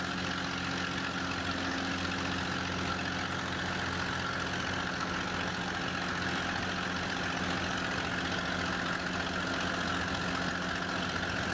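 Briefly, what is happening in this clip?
Diesel multiple unit's engine running steadily under power, with the rolling noise of the moving train, heard from an open carriage window.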